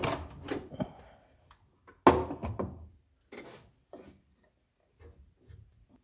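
Wooden jig parts and a workpiece being handled on a stopped table saw: a run of wooden knocks and thumps, the loudest about two seconds in, followed by a few lighter taps.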